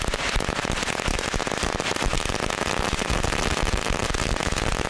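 A Vulkan Mandarin Cracker 500 firecracker string going off: a dense, rapid, continuous rattle of small loud bangs.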